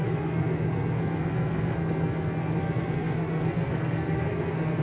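Steady hum and hiss of an electric machine running, with a constant low drone and no separate events.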